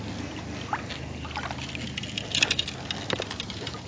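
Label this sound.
water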